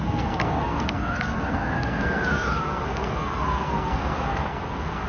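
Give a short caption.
Warning siren wailing.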